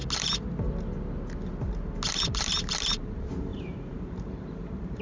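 Camera shutter firing in quick bursts: three shots at the start, then another three about two seconds later.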